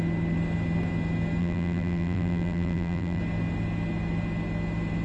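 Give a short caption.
Steady hum with a thin, constant high whine above it, unchanging throughout.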